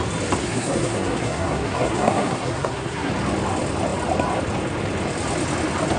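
Small Deutz OMZ 117 narrow-gauge diesel locomotive running steadily under way, its low engine hum mixed with the rumble and light clicks of skip wagons rolling on the rails.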